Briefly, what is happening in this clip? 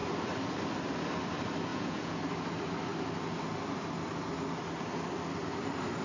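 Dynamic WT9 ultralight's engine and propeller running steadily in flight, heard from inside the cockpit, with a thin high whine on top.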